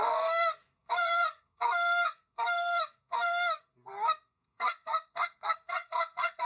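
Goose call blown through spit-note renditions: five drawn-out notes, each dropping in pitch and then holding, like a spit moan, then a fast run of short clipped spit notes at about five a second.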